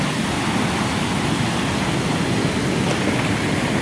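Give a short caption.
Ocean surf.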